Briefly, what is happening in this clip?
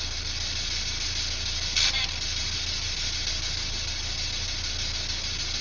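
P-SB7 spirit box (ghost box) hissing with steady radio static over a low mains hum.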